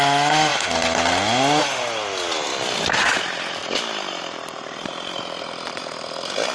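Two-stroke chainsaw running at high revs, its pitch dipping and climbing as it works through wood, then falling away about two seconds in. A loud clattery knock comes about three seconds in, after which the saw runs on more quietly.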